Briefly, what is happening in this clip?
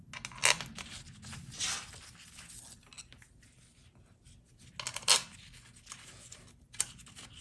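Scattered metallic clicks and clinks with glove rustling as the pump-to-case bolts are set into the holes and threaded by hand on a GM TH400 transmission pump.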